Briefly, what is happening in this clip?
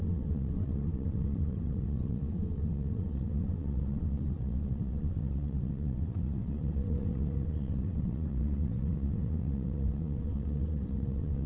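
Airbus A320 cabin noise from a window seat: a steady low rumble of engines and airflow.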